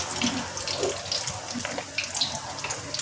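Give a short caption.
Potato fritters (perkedel) deep-frying in hot oil in a steel wok: a steady sizzle with many scattered crackling pops.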